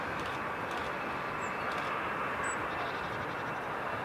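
Airbus A320's twin jet engines running at takeoff thrust during the takeoff roll, heard from beside the runway as a steady, even rushing noise. A faint high whine joins in about three seconds in.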